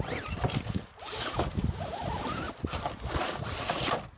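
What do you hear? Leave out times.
Axial Deadbolt AX10 RC rock crawler's electric motor and gears whining in uneven bursts as it crawls over rocks, with dry leaves rustling and crunching under its tyres.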